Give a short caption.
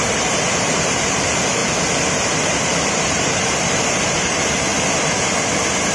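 A muddy river in monsoon flood rushes over rocks and a low stone weir in whitewater rapids, making a steady noise of churning water.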